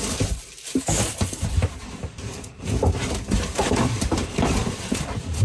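Cardboard model-kit boxes being handled and moved about, giving irregular knocks, scuffs and rustles.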